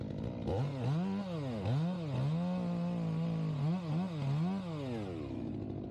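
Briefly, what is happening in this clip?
Stihl MS 500i two-stroke fuel-injected chainsaw revving and cutting wood, its pitch dipping and recovering as the chain bites under load.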